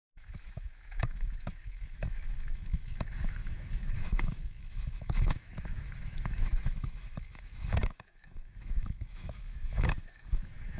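After a brief silence, a mountain bike ridden fast over dirt, heard from a camera on the rider: a steady low rumble of knobby tyres on the trail and wind on the microphone. Sharp knocks and rattles from the bike run through it, the two loudest coming after the middle.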